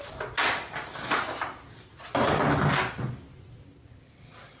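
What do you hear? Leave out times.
A few knocks and rustles from handling furniture on a hardwood floor.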